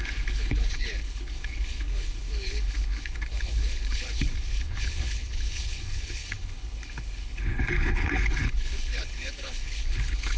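Snowboard sliding through powder snow, with wind rumbling on the helmet-pole camera microphone; a louder rush of board and snow noise comes about eight seconds in.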